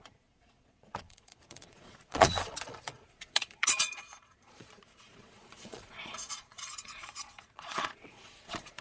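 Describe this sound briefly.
Tools and wiring being handled under a car's dashboard: scattered clicks, light metal rattles and scraping.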